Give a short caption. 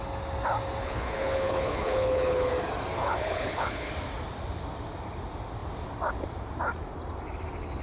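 Electric ducted-fan motor of an Arrows Hobby BAe Hawk RC model jet running.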